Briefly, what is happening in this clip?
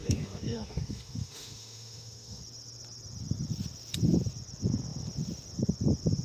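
Steady high chirring of insects.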